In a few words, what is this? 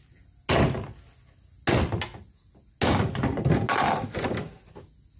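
knocks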